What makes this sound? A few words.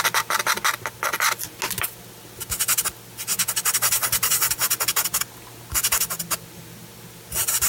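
pastel on paper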